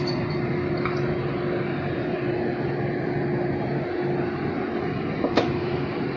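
Steady mechanical hum with a constant low tone. There is a faint click about a second in and a sharper click about five and a half seconds in.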